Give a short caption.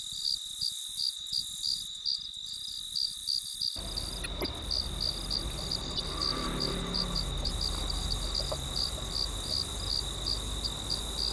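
Crickets chirping at night.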